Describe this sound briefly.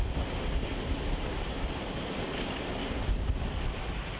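Class 42 Warship diesel-hydraulic locomotive D821 hauling its train, heard from an open coach window.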